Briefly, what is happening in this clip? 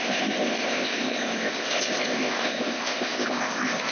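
Several horses wading through a shallow river, with a steady sound of water sloshing and splashing around their legs.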